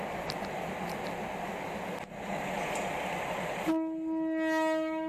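Steady rumble of a train standing in a covered station. About three and a half seconds in, a train horn sounds one long steady note.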